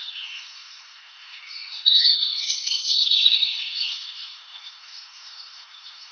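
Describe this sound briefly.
Several songbirds singing.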